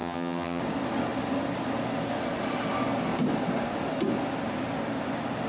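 Two knocks of a sheet-metal furnace cover against the unit's chassis as it is lowered into place, under a second apart, over a steady low hum.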